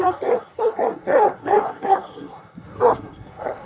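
Kangal shepherd dog barking: a quick run of barks, about three or four a second, for a couple of seconds, then two more single barks.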